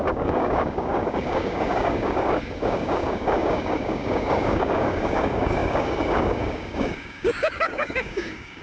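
Range Rover's engine working hard under load as it drags a tractor-pull weight sled, a loud, dense, steady din. It drops away briefly about seven seconds in, then comes back up.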